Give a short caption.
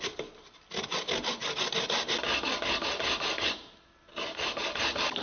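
Fresh coconut flesh being grated by hand on a flat punched-metal grater in a wooden board.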